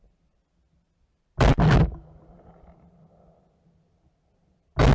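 Hunting gun firing at a wild boar: two shots in quick succession about one and a half seconds in, then another shot near the end, each very loud and trailing off in echo.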